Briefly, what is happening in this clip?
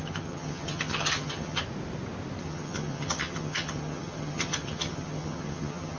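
Computer keyboard keystrokes in scattered short bursts, typing commands into a text editor, over faint room tone.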